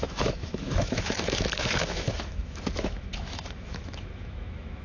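Rummaging through a plastic storage tote by hand: items knocking against each other and the tote's sides, with cardboard and paper rustling. It is busiest in the first three seconds and quieter after.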